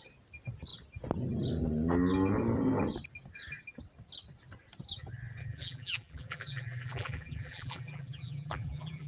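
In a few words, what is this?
bull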